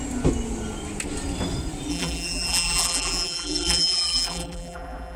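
Enshu Railway electric train pulling into the station: its motor whine falls in pitch as it slows, then the brakes squeal with clicks from the wheels, and the squealing cuts off suddenly about four and a half seconds in as the train comes to a stop.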